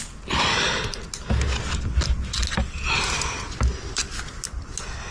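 Scattered sharp clicks and clinks of metal climbing gear, with rustling and scraping between them.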